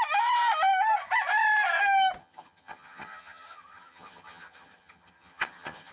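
Gamefowl rooster crowing loudly once, a call of about two and a half seconds, followed by fainter crowing and clucking and a single sharp click.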